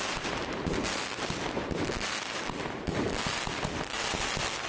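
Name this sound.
fireworks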